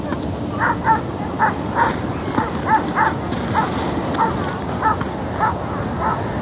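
A series of about a dozen short animal calls, roughly two a second, starting about half a second in and dying away near the end, over a faint steady background.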